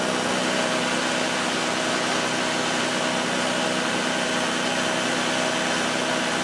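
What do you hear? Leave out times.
Light aircraft's engine and propeller droning steadily in level cruise, with a rush of wind noise, heard on board.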